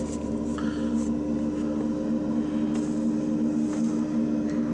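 Skid-steer loader with a snow plow blade, its engine running steadily as it pushes snow: a constant hum with a steady whine over it.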